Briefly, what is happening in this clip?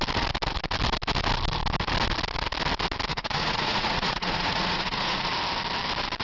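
Motorcycle ridden at speed, heard through a camera mounted on the bike: a loud, continuous rush of wind buffeting the microphone over the engine note, which slowly rises and falls with the throttle through the bends.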